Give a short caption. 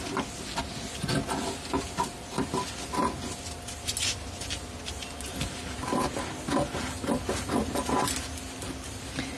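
Scissors cutting through a thick woven fabric in short, irregular snips, with rubbing and rustling as the fabric and paper pattern are handled.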